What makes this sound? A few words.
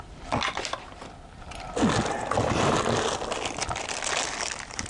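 packing material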